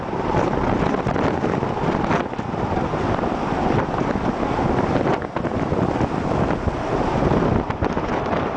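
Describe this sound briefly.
Storm-force wind and waves breaking over a ship's deck: a loud, steady rushing roar, with gusts buffeting the microphone now and then.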